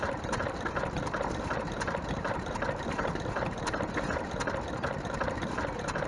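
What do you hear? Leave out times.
Vintage stationary engines, among them a Bradford and a Hercules, running steadily with a quick, even beat of firing strokes and valve clicks.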